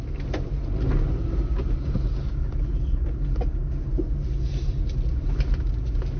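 Car driving slowly over a street of concrete paving blocks, heard from inside the cabin: a steady low rumble of engine and tyres, with a few light clicks and rattles.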